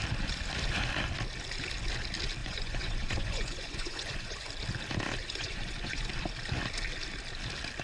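Strong river current rushing and swirling around a wader's legs, a steady flowing-water noise with a few small knocks.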